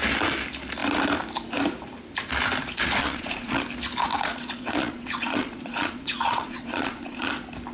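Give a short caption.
Crisp pieces of white ice coated in powdered matcha being bitten and chewed close to the microphone.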